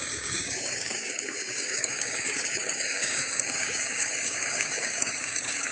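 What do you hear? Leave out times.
Water running steadily in a small stream, trickling and pouring over a low drop.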